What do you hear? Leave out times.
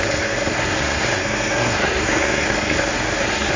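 Homogenizing machine running steadily: an electric motor driving a high-pressure plunger pump, with a small feed pump, forcing a water and food-oil mix through the homogenizer, giving a constant hum with several held tones.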